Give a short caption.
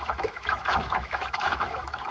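Water rushing and splashing against the hull of a small sailing dinghy under way, a steady wash broken by many small irregular slaps.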